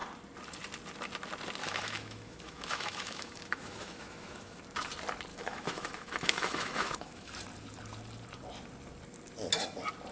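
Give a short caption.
A utensil stirring a simmering butter-and-cream sauce in a skillet, with scattered scrapes.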